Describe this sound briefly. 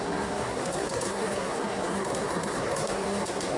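Lychee shells being cracked and peeled by hand: faint, scattered crackles and clicks over a steady low hum.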